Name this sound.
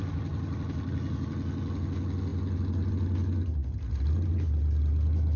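car engine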